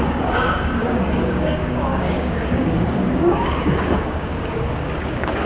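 Cutting-horse arena ambience: a horse's hooves working in deep dirt footing among cattle, under indistinct background voices and a steady low hum.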